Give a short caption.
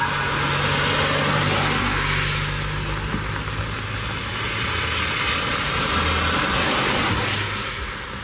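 Road traffic on a rain-wet road: cars passing with tyre hiss that swells and fades several times over a steady low engine hum.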